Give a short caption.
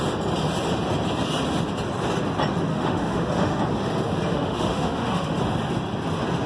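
Freight train of covered hopper cars rolling past, a steady rumble of steel wheels on the rails.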